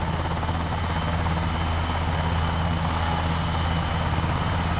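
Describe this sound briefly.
German Air Force NH90 TTH twin-turboshaft helicopter running on the ground with its rotors turning: a steady deep rotor and engine hum under a steady high turbine whine.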